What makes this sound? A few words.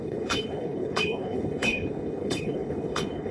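hammer and anvil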